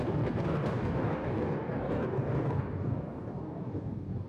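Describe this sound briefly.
Thunderstorm: rolling thunder over rain.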